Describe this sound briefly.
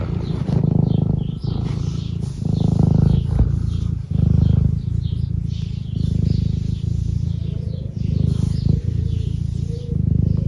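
Domestic cat purring steadily close to the microphone.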